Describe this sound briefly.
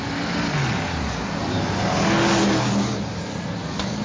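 Brisca F1 stock cars' V8 engines racing round an oval.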